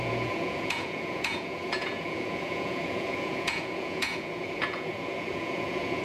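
Hand hammer striking a hot san mai steel billet on an anvil, drawing it out flat. There are seven sharp blows with a short metallic ring: three about half a second apart, three more in the middle, and a single one near the end, over a steady hum.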